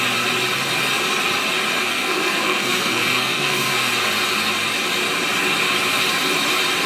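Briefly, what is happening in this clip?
SECR P class 0-6-0 tank locomotive moving slowly with a train of carriages, with a steady hiss and no distinct exhaust beats.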